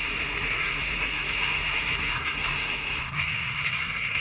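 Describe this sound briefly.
A vehicle engine running at steady revs, its pitch dropping sharply several times, over a steady high hiss.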